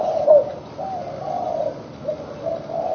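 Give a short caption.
Spotted dove cooing: runs of quick, low coos, one run after another with short breaks, and a few sharp clicks between them.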